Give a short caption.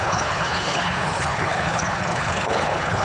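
Steady low rumble of a taxiing Airbus A330 freighter's jet engines at low thrust.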